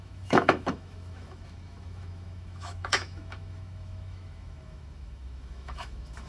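Wood blocks knocked and set down on a plywood table-saw jig: a few sharp wooden knocks a few seconds apart, with no saw running.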